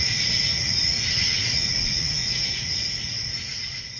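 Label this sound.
cricket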